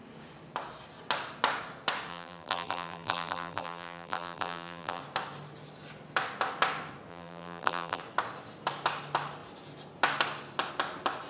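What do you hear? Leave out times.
Writing on a board: irregular clusters of quick, scratchy pen strokes and taps, with short pauses between them.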